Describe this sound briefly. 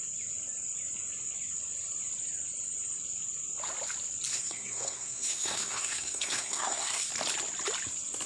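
Steady high-pitched drone of insects.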